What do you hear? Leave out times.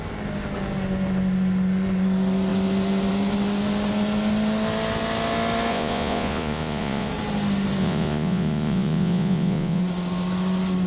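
Suzuki GSX-R1000 K2's inline-four engine pulling hard at speed on track, heard from on board with rushing wind.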